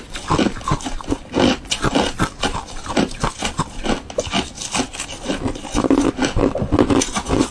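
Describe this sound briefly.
Close-miked biting and chewing of hard frozen ice chunks: dense, rapid crunching and crackling.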